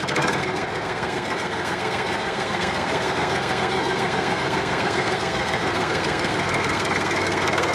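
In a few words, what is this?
tractor engine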